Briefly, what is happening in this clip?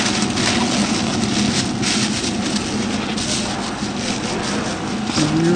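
Ongoing Korean conversation over a steady hiss from the burners under large steel soup pots.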